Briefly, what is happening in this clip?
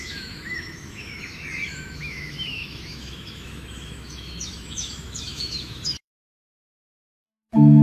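Many birds chirping and calling together over a low, steady background noise.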